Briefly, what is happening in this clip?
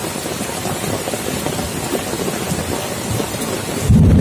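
Steady heavy rain falling on leaves, grass and puddles.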